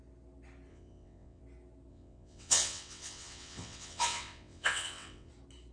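Table knife clattering and scraping against a jar and the plate while spreading peanut butter and jelly on bread: three sharp clinks about two and a half, three and a half and four and a half seconds in, the first and loudest followed by a short scrape, over a faint steady hum.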